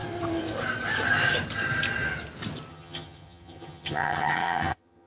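A rooster crowing faintly for about two seconds, then a second, shorter call about four seconds in, with a crunching bite of green mango between them. Everything cuts off just past four and a half seconds in.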